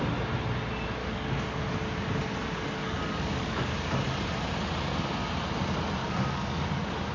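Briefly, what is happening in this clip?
Heavy earthmoving equipment's diesel engine running steadily, a low even hum, with a few faint short high beeps now and then.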